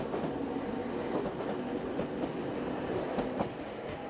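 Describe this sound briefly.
Nankai Koya Line electric train with Tenku sightseeing cars running along the line, wheels clicking over the rail joints over a steady hum. The sound slowly fades as the train draws away.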